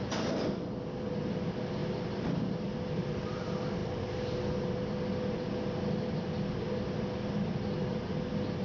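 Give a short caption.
Steady hum of a running shop machine, under sharp knocks on the bare steel car body.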